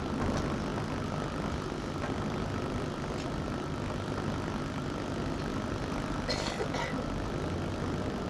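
A bus engine running and road noise heard from inside the bus as it drives through city traffic, with a steady low rumble. A couple of short clicks about six and a half seconds in.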